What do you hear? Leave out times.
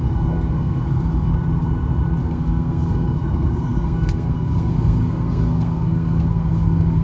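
Airliner cabin noise while taxiing: a steady low rumble of the jet engines at idle and the cabin air system.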